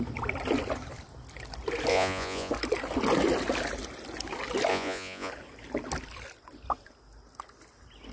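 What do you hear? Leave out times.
Kayak paddle strokes in river water: the blade dips and pulls in a run of uneven strokes, with water sloshing and splashing against the plastic hull of a Lifetime Tamarack Pro 103 kayak.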